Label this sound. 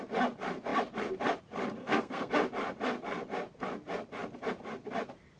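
hand saw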